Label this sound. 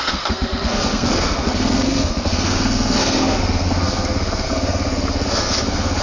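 motorcycle engine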